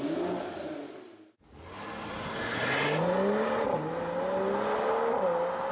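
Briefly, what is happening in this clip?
Mercedes-AMG GT 43's 3.0-litre inline-six idling steadily, its idle speed stepping down and up a few times.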